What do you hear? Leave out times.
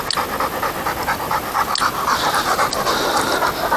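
Hunting dog panting steadily close by.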